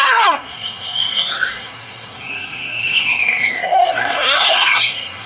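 Double yellow-headed Amazon parrot vocalising. It opens with a loud, drawn-out "aaloooo" that rises and falls in pitch, then gives short sliding whistles and one longer falling whistle, and ends with a harsher squawk-like call near the end.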